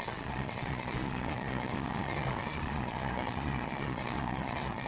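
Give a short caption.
Express train of LHB passenger coaches behind a WAP-7 electric locomotive passing at speed: a steady rush with rapid clatter of wheels over the rails.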